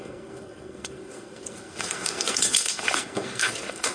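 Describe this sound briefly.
Hands squeezing and kneading thick, fluffy slime, making sticky crackling and popping as air pockets burst.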